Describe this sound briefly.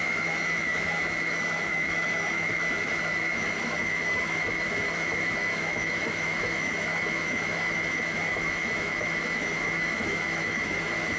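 Electric stand mixer motor running steadily with a high whine while mixing bread dough.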